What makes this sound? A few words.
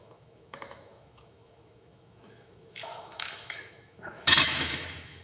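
handling noise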